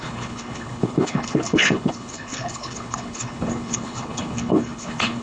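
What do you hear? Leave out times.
Scattered light taps and scratchy handling noises from painting tools and materials being handled, in a few short clusters, over a faint steady electrical hum.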